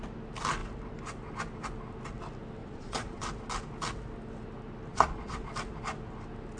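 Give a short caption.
Chef's knife chopping onion on a wooden cutting board: sharp knocks of the blade on the board in quick runs of several strokes, broken by short pauses and a few harder single chops.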